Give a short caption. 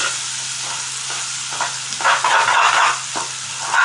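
Steel spatula scraping and stirring fish roe and onions around a metal kadai, breaking up the roe as it fries, over a steady sizzle of hot oil.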